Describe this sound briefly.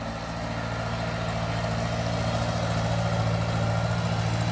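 Small vintage Ford farm tractor's four-cylinder engine running at a steady speed as the tractor drives past.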